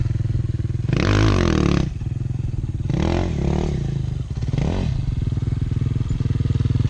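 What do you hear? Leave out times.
Dune buggy engine running, with several brief revs that rise and fall in pitch.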